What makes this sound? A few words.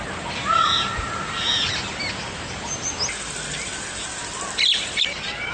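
peacock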